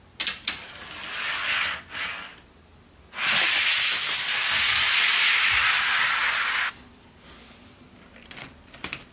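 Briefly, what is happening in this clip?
HO scale covered hopper car rolling freely along sectional model track.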